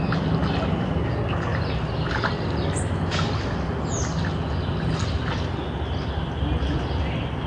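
Steady low outdoor background rumble with a few brief high bird chirps, one gliding down in pitch, about two and a half and three and a half seconds in.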